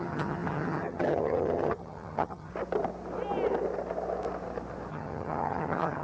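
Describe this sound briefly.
Camera-microphone sound from old VHS camcorder footage: muffled voices and street noise over a steady electrical hum, with scattered sharp clicks.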